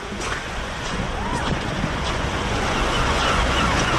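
Seaside ambience of waves washing on the shore with wind, growing steadily louder.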